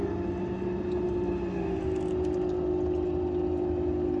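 Boat motor running steadily: a constant hum over a low rumble, its pitch shifting slightly about two seconds in.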